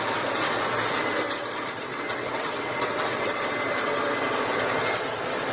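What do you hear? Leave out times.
Massey Ferguson 5455 tractor's four-cylinder diesel running steadily under load, heard from inside the cab, with continuous mechanical rattling and a few sharp knocks.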